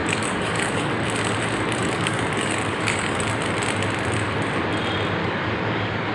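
Plastic baby rattle shaken, clattering in rapid clicks, mostly in the first half, over a steady mechanical whir with a low hum.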